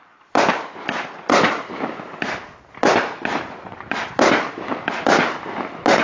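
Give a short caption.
Raccoon Fireworks 'Dreams from Heaven' 25-shot, 200 g consumer cake firing.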